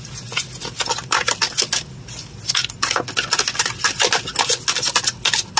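A tarot deck being shuffled by hand: a run of quick, irregular crisp card flicks and snaps, with a short pause about two seconds in.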